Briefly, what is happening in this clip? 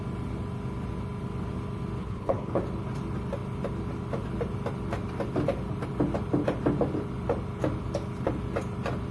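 Handheld power tool hammering at the rusted sheet metal of a car's rocker panel: a steady running hum with rapid, irregular sharp metal clacks.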